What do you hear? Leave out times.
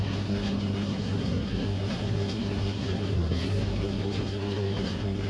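Jewellery casting machine running: a steady electric motor hum with a fine, fast mechanical rattle.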